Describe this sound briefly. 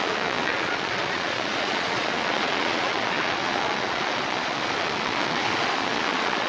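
Sea surf washing onto a sandy beach: a steady, unbroken wash of noise.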